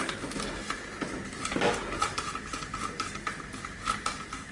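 Small clicks and ticks of a hand screwdriver turning out screws in a game console's casing, with one louder click about two seconds in.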